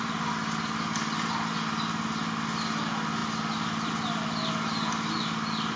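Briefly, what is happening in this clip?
A steady mechanical hum, like a motor running nearby.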